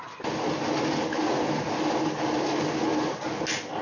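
A small electric motor whirring with a steady hum, starting about half a second in, with a short hiss near the end.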